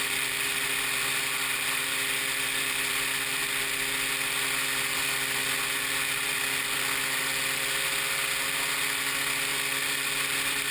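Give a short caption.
Paramotor engine running at a steady throttle, an even engine note over a constant hiss.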